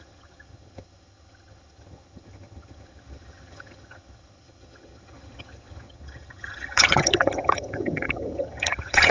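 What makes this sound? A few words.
water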